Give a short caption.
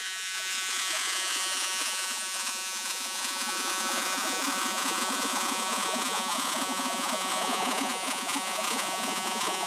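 Two Jet Central Super Eagle model turbojet engines of a large RC F-4 Phantom running while it taxis: a loud rushing jet noise with a high turbine whine that rises and falls as the throttle changes.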